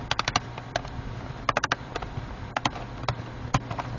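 Small sharp plastic clicks and snaps as the memory compartment door on the underside of a Toshiba Satellite laptop is worked loose and pried off, some in quick bursts of three or four, others single, over a steady low hum.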